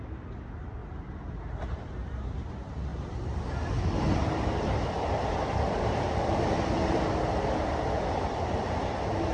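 Electric multiple unit passing beneath, its running noise building from about three seconds in and staying loud, with a faint steady hum underneath.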